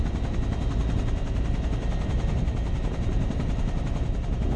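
Helicopter in flight heard from inside the cabin with the door open: loud, steady engine and rotor noise with a rapid, even beat.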